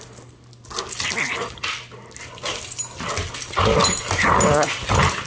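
A dog vocalizing during tug-of-war play with a toy, in a few short bursts in the second half.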